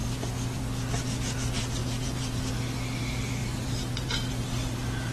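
Knife sawing through a flaky baked crescent-dough pastry on a wooden cutting board, a quick run of short rasping strokes, then two sharp taps of the blade on the board a little after four seconds in.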